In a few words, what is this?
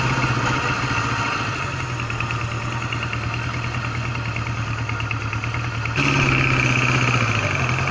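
motorcycle engine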